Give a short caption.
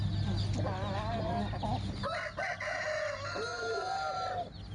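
Roosters crowing.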